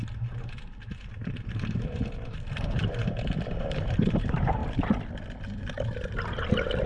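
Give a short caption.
Underwater sound picked up through a camera's waterproof housing: a steady low hum and water rushing, with scattered sharp clicks.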